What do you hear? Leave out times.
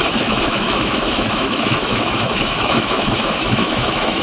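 Steady rush of river water pouring over a small spill, an even hiss with no break.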